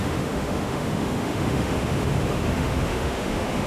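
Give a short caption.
Sea waves breaking and washing over a rocky shore ledge, with strong wind buffeting the microphone.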